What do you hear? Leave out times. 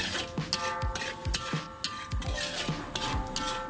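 Metal spatula scraping and clattering against a large aluminium wok as fried rice with diced vegetables is stir-fried, in quick irregular strokes over a light sizzle.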